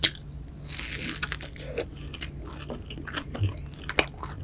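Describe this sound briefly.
Close-miked crunching and chewing of a cookie choux, its crisp cookie crust crackling.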